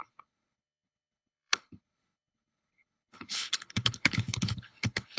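Typing on a computer keyboard: a few single key clicks, then a quick run of keystrokes starting about three seconds in.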